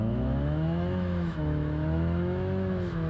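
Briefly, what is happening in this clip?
Ford Mustang doing a burnout.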